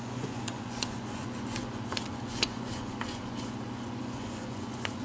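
Serrated tracing wheel rolled with pressure over dressmaker's tracing paper on fabric: faint, irregular clicks and paper rustling over a low steady hum.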